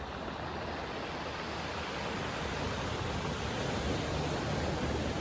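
Surf breaking and washing over a pebble beach, a steady rushing noise, with a low hum that builds near the end.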